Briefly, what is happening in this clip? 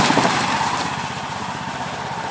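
Engine of a Rybak motorized snow tow running as it pulls loaded plastic sleds over snow past the microphone.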